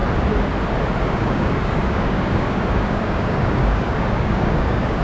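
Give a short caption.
Steady rush of water in a Hopkins log flume channel as the log boat floats along through an enclosed tunnel.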